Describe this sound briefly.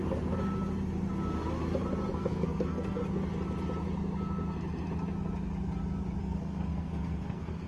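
Shantui bulldozer's diesel engine running steadily as it pushes a pile of sand.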